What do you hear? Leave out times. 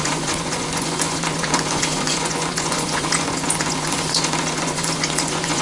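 Thin stream of water running from a bathtub faucet and splattering into the tub, a steady hiss with a low hum underneath.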